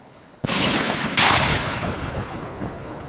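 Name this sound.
fireworks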